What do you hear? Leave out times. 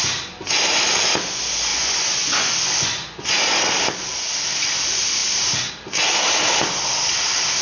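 Hypertherm plasma torch on a CNC cutting table piercing holes in steel sheet.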